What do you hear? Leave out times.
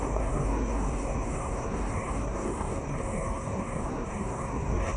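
Compressed-air paint spray gun hissing steadily as it sprays paint, with brief flickers in the hiss.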